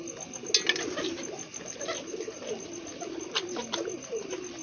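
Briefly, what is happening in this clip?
Several domestic pigeons cooing continuously, low calls overlapping one another, with scattered light clicks.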